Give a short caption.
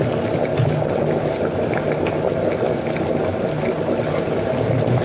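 Water in a small electric pot coming to the boil: a steady bubbling rumble. Faint clicks and scrapes of a spoon mixing cream cheese in a plastic tub.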